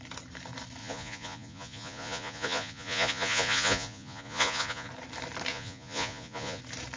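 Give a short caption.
Clear plastic packaging crinkling and rustling in irregular bursts as it is handled and worked open by hand.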